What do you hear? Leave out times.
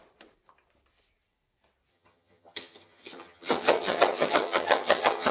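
Pink toy water gun clicking rapidly.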